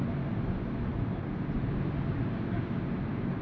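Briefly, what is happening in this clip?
Allison T56 turboprop engines of C-130H Hercules transports running at ground idle, a loud, steady propeller drone with a steady higher whine over it.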